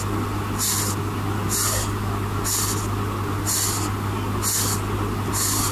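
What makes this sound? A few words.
marker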